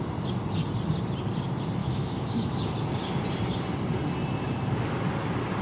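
Double-deck TER passenger train rolling past, a steady rumble of wheels on the rails.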